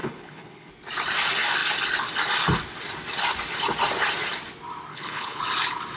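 Crinkling and rustling of a clear plastic wrapper and packing paper as a pair of boots is unpacked from a cardboard shoe box, with a couple of soft knocks from the box.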